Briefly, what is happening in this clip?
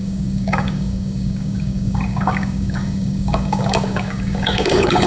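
A creamy cocktail being poured from a cocktail shaker into a coupe glass.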